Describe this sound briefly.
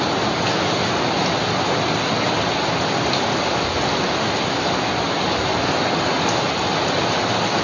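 Torrential rain pouring steadily onto paved ground and puddles.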